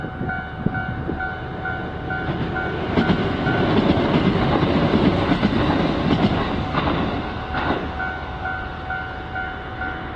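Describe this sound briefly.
Japanese level-crossing warning bell ringing in a quick, steady ding-ding rhythm while a Kintetsu electric train passes.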